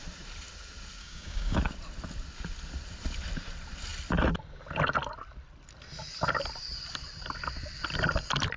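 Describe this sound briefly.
Surf washing and splashing around divers wading into the sea.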